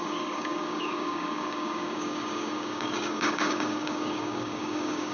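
A slotted spoon and a boiled pretzel set down on a metal baking sheet: a few sharp clicks a little past halfway, the loudest two in quick succession. A steady low electrical hum sounds underneath.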